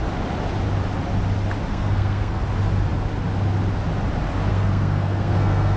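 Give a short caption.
An engine running steadily with a low hum, over a wash of outdoor background noise.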